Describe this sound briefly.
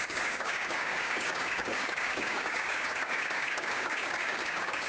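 Audience applauding, loud and steady: a dense mass of many hands clapping.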